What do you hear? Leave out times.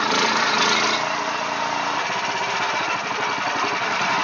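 Four-stroke petrol engine of a ride-on mini tractor running steadily under load while its front rotary tiller churns soil.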